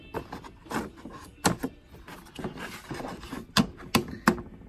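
Handling knocks as a cut plywood sink frame and a silicone lunch tray are test-fitted together: a string of sharp thunks, the loudest about three and a half and four and a half seconds in.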